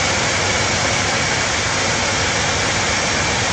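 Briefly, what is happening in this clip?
Steady rushing noise inside a truck cab, even throughout, with a faint high whine and no distinct clicks or knocks.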